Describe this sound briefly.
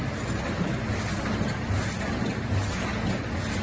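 1700CDS lead-edge-feed automatic die-cutting machine running: a steady, loud mechanical noise with a low hum underneath.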